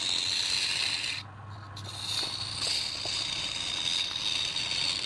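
Hand-held turning chisel cutting into a spinning wooden blank on a lathe: a steady scraping hiss over the lathe's low hum. The cutting drops away briefly about one and a half seconds in, then resumes.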